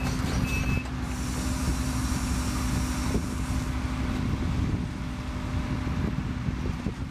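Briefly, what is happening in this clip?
Case CX130D long-reach excavator's diesel engine running steadily with a constant hum while the machine digs.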